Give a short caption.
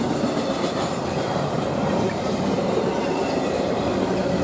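Double-stack intermodal freight train passing close by: its steel wheels roll on the rails in a steady, loud rumble with metallic clatter.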